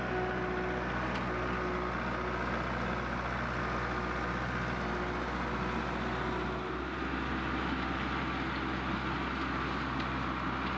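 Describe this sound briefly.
Kubota MX5400 tractor's four-cylinder diesel engine running steadily as it drags a land plane through loose dirt.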